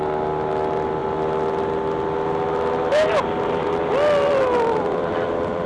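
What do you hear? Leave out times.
CFMOTO 450SR motorcycle's parallel-twin engine running at a steady speed while riding, its note holding even with no revving or gear changes.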